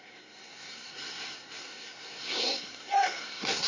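A man's breathy exhales or sniffs, with a short falling voiced sound between them about three seconds in.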